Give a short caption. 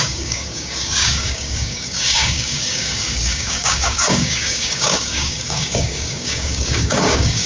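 Small kitchen knife scraping and tapping on a wooden cutting board as the skin of a roasted nopal toro pad is cut and peeled away by hand.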